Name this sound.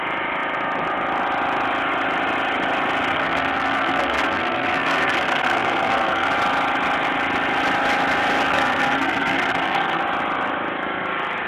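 lawn tractor engine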